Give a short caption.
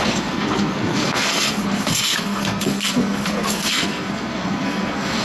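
Steel brick trowel scraping and clinking against mortar, the mortar board and bricks as a wall is laid.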